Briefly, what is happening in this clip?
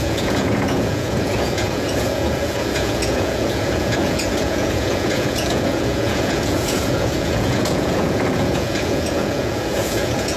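Wind-driven corn windmill grinding grain: the millstones and gearing run with a steady rumble and a constant fine clatter.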